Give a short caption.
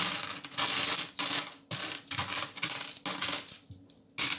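A heap of small copper euro-cent coins being sifted and picked through by hand in an orange plastic tray: a continuous, irregular clinking and jingling of coins against each other and the tray.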